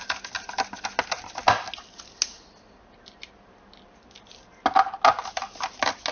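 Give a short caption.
Small hand screwdriver driving screws back into a laptop's plastic chassis, in four bursts of rapid clicking. Later come a few single sharp plastic clicks as the case is pressed together along its edge.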